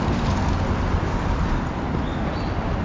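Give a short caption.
City street ambience: the steady low rumble of road traffic going by.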